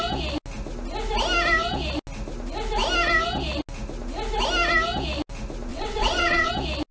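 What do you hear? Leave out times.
A young child saying "meow" in a cat-like voice.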